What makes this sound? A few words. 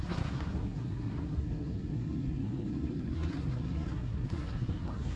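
waves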